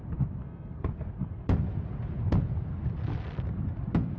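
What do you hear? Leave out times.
Fireworks display: aerial shells going off one after another, frequent sharp bangs over a continuous low rumble.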